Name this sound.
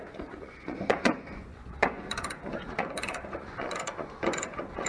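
ratchet wrench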